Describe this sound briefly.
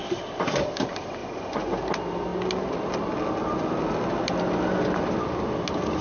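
Land Rover Freelander's 2.5-litre KV6 V6 engine starting warm, heard from inside the cabin.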